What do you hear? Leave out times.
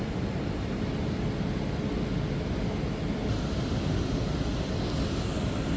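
Passenger train running beside the platform.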